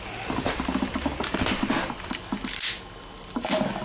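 HHO (oxyhydrogen) gas bubbling up through the water of a spark arrestor/bubbler, a fast steady pattering. Two short sharp clicks come in the second half.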